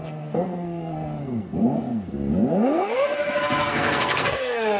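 Kawasaki Ninja ZX-25R's high-revving 250 cc inline-four engine at full throttle as the bike approaches and passes close: the revs dip briefly twice, climb to a high, held wail, then the pitch drops away as it goes by.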